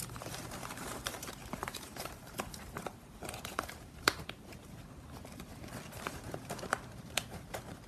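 Thin plastic strapping band crinkling and clicking faintly and irregularly as the strips are handled and worked into the weave, with one sharper click about four seconds in.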